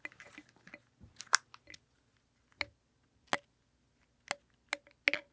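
Handling noise on a wireless lavalier transmitter: about half a dozen short, faint clicks and rubs, spaced irregularly, as the lavalier microphone's cable is unplugged from the transmitter and the unit is handled.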